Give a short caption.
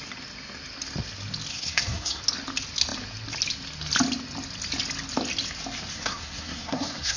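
Tap water comes on and runs steadily, splashing unevenly into a basin.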